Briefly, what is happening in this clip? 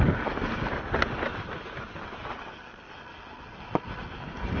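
Wind buffeting an action camera's microphone on a mountain bike riding a dirt trail, mixed with tyre rumble and small rattles and clicks from the bike.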